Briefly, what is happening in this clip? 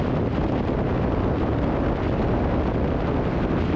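Loud, steady wind rushing over the microphone of a camera on a fire engine's front bumper at highway speed, mixed with the road and tyre noise of the moving truck.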